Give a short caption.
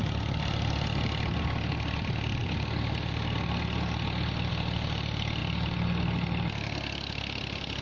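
Massey Ferguson 240 tractor's three-cylinder diesel engine running steadily under load, dragging a cultivator and wooden levelling plank through a flooded rice field.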